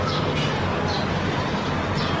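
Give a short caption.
Small birds chirping in the background.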